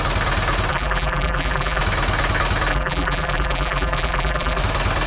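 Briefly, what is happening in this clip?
Isuzu 4BA1 four-cylinder diesel engine starting.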